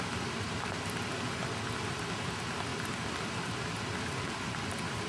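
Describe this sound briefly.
Steady hiss of rain.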